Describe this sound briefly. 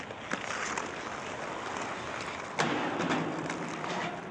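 Inline skate wheels rolling over asphalt, a steady rolling noise with a few sharp clicks and knocks.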